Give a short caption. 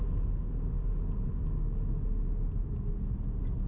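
Steady road and engine rumble inside a moving car's cabin.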